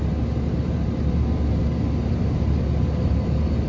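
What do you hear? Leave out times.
Steady jet engine and airflow noise inside the cabin of an Airbus A320neo in flight, a constant low din with a few faint steady humming tones over it.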